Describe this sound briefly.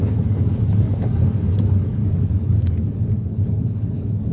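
Car driving along a road, heard from inside the cabin: a steady low rumble of engine and tyre noise.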